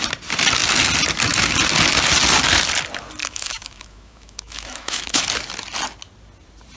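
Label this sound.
paper bag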